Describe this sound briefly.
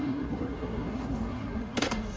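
Street traffic: a road vehicle's engine hum that slowly falls in pitch.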